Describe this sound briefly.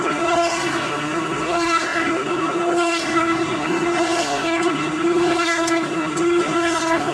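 A fiber drainer and scrubber machine running.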